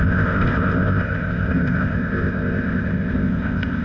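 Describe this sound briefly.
Racing sidecar outfit's engine running hard, heard from an onboard camera with wind rush.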